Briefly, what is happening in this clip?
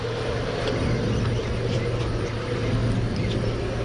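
Boat engines running at a steady low hum, with wind buffeting the microphone.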